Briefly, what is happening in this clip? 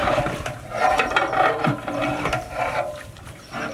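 A long metal ladle stirring and scraping chopped mutton and spices in a large metal cooking pot, in irregular strokes.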